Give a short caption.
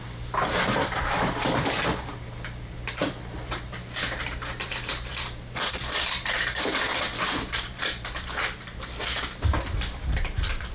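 Foil trading-card packs being handled and sorted through, with faint, irregular crinkling and clicking in clusters. A low steady hum runs underneath.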